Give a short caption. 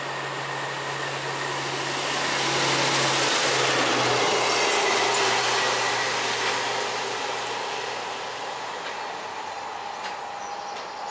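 Colas Rail diesel track tamper DR73805 passing through at line speed.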